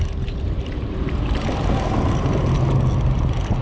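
Steady low rumble of wind on the microphone, with a low motor hum coming in about two and a half seconds in.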